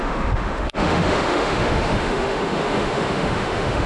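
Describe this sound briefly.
Steady rushing of a fast river running over rapids, with some wind on the microphone.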